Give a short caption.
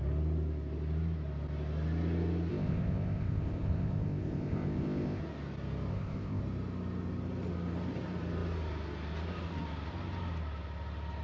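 Off-road vehicle engine working slowly over rough ground.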